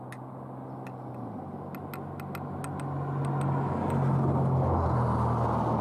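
A motor vehicle passing on a nearby road: its engine hum and tyre noise grow steadily louder, peak about five seconds in as it goes by, and the engine note drops in pitch as it passes.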